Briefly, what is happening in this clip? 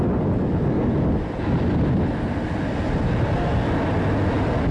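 Engine noise from a heavy-haul multi-axle transporter running steadily, mixed with loud wind noise on the microphone.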